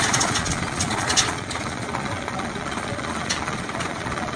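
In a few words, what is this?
tractor engine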